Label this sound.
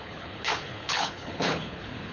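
spoon and bowl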